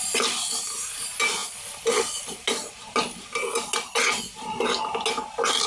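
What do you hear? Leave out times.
A slotted metal spoon stirring chopped vegetables in a metal pot, clinking and scraping against the pot's sides and bottom in quick, irregular strokes.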